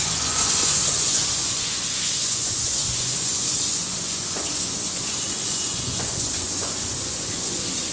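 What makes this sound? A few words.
hose water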